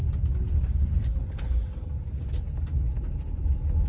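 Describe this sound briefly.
Low rumble of a moving road vehicle heard from inside its cabin.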